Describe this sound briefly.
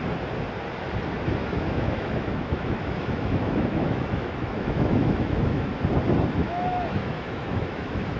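Wind gusting on the microphone over a steady wash of ocean surf breaking on the beach.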